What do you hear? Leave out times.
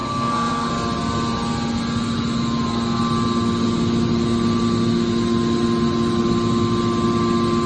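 Electric motor and hydraulic pump of a scrap metal baler's power unit running with a steady hum, several held tones over a noisy mechanical drone.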